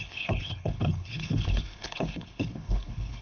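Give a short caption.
Small birds chirping.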